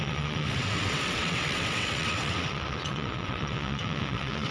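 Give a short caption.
Steady low drone of running machinery, with a few faint metallic clicks as a steel shackle and chain rigging are handled.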